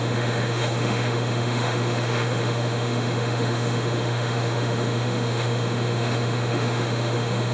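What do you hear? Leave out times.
Low, steady electrical hum and hiss, with a few faint, scattered soft clicks.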